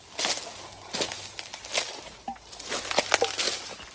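Footsteps through dry dead banana leaves and leaf mulch: a series of short, uneven steps.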